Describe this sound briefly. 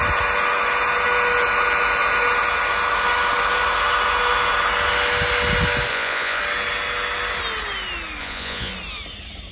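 Handheld rotary tool (Dremel-type) running with a steady high whine as its cutting bit grinds into a helmet's foam speaker pocket.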